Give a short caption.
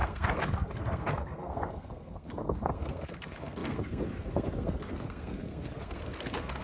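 Strong gusty wind buffeting a phone's microphone: a loud, unbroken rumble that rises and falls with the gusts.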